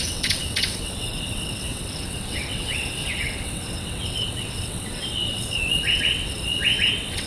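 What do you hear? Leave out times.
Tropical forest ambience: a steady high insect drone with a fast pulsing insect trill underneath.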